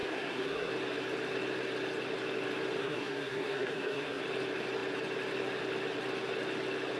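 Steady machine hum with one constant mid-pitched tone and a hiss over it.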